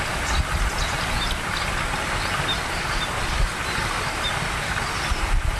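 Steady rushing outdoor noise with an uneven low rumble, and a few faint short high chirps scattered through it.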